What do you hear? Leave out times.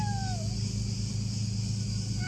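A cat meowing.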